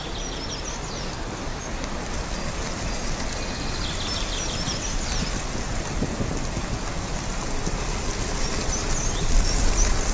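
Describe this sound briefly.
Outdoor pond ambience: a steady rushing hiss.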